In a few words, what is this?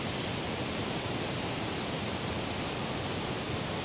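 rushing noise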